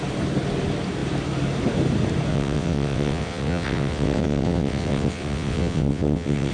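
Wind buffeting the microphone outdoors over a low steady hum. The rumble grows in gusts about four to six seconds in.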